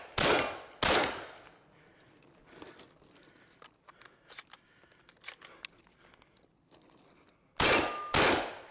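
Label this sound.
shotgun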